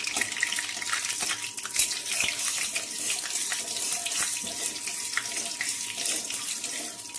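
Whole spices (dried red chillies, bay leaves, cinnamon, cloves and cardamom) sizzling and crackling in hot oil and ghee in a kadai, with a metal spatula stirring and scraping against the pan.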